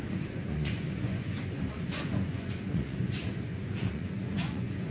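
Inside an electric commuter train running along the line: a steady low rumble of wheels and running gear, with a short, sharper tick about once a second.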